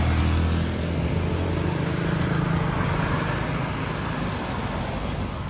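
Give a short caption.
Road traffic: cars and motorcycles driving past one after another.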